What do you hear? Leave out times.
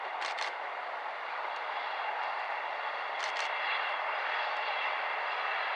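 East Midlands Trains Class 158 two-car diesel multiple unit passing.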